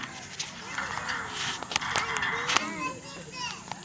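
Chatter of a crowd of zoo visitors, children's voices among them. A few sharp clicks fall in the first half, and high-pitched voices call out from about three seconds in.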